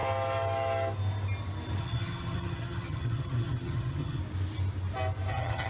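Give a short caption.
Diesel freight locomotive air horn sounding four long blasts, several notes at once, as the train approaches a road grade crossing, over a steady low rumble. The horn is the crossing warning.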